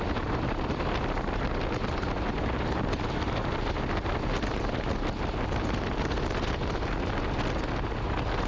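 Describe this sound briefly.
Steady wind rushing over a GoPro's microphone on a moving motorcycle, with the Royal Enfield Himalayan's single-cylinder engine and tyres running underneath at an even cruising speed.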